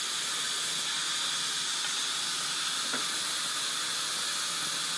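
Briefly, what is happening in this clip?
Sawmill band saw running steadily as timber planks are fed through it, a loud continuous whine with a high hiss.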